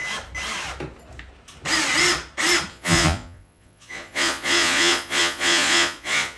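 Worx 20V cordless drill-driver running in a series of short bursts, driving a screw through a metal curtain-rod bracket into a wall plug. Its motor whine wavers under load and stops briefly between bursts.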